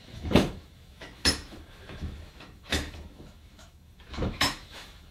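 A handful of separate metallic clanks and knocks, the loudest about half a second in, as hand tools are worked on a limited-slip differential held in a steel bench vise. The ring gear bolts are being tightened.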